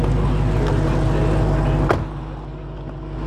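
Dodge Charger SRT Hellcat's supercharged 6.2-litre V8 idling steadily. About two seconds in, the car door shuts with a single knock and the sound becomes duller and quieter; a small click follows near the end.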